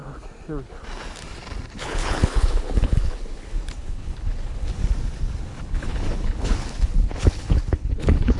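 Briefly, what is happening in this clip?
Skis scraping and chattering over choppy, tracked-out snow on a fast descent, with heavy wind buffeting on the camera microphone.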